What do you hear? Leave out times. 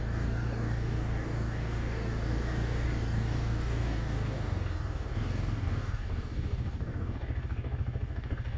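Quad bike (ATV) engine running under way.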